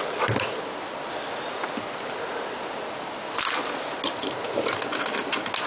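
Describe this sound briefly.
Scattered small clicks and taps from hands working craft materials and tools.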